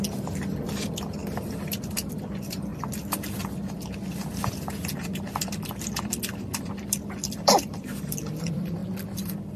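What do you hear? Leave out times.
Close-miked chewing and biting of cheeseburgers and French fries, with wet mouth clicks and crunches throughout over a steady low hum.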